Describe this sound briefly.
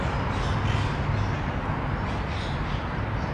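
Birds calling in the tree canopy: many short squawks and chirps scattered throughout, over a steady low background rumble.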